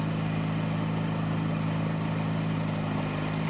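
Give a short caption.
Sears GT18 garden tractor's 18 hp Briggs & Stratton horizontal twin engine running steadily while the tractor drives with its shaft-driven snowblower.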